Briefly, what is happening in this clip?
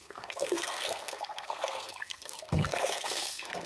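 Canoe paddling on a lake: water swishing and trickling off the paddle blade.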